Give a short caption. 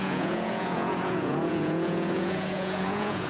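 VW Beetle race car's air-cooled flat-four engine revving hard on a gravel autocross track, its pitch climbing and falling back again and again through the gears.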